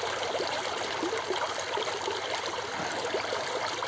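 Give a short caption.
Small creek babbling over a low rock ledge and around stones in a shallow riffle, a steady, even rush of water.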